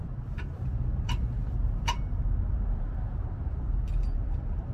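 A few separate light metallic clinks from a tow truck's wheel-lift strap and its hook hardware as the strap is wrapped over a car tyre, over a steady low rumble.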